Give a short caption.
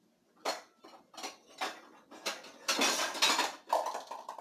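Kitchenware clattering as pots and dishes are handled: a quick series of knocks and clinks.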